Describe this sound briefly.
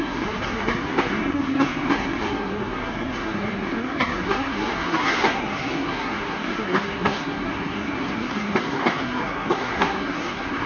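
Container freight train's flat wagons rolling past close by, the wheels clacking over rail joints in a regular rhythm over a steady rumble.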